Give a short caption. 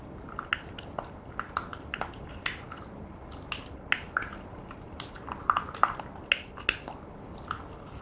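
Clear slime with chunks of lipstick being stirred with a spoon in a glass bowl: a steady run of small, irregular sticky clicks and squelches.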